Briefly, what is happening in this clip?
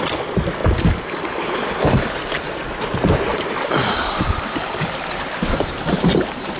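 Irregular knocks and thumps on a fiberglass bass boat's carpeted front deck as fishing rods and gear are handled, over a faint steady background noise.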